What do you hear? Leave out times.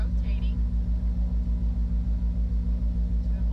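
Beechcraft Baron 58TC's twin turbocharged six-cylinder piston engines running at low power on the ground, a steady low drone with a fast, even propeller beat.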